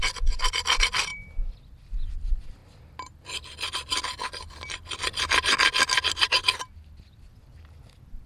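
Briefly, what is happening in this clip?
A digging tool scraping and rasping through soil to unearth an iron target.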